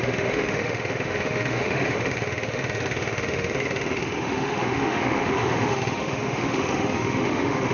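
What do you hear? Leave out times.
Engine of rice-harvesting machinery running steadily.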